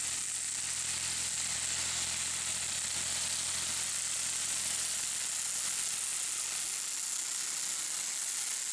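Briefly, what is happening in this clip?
Tractor engine running steadily while a tractor-mounted rotary orchard weeder's spinning tined rotor churns through grass and soil around the tree trunks.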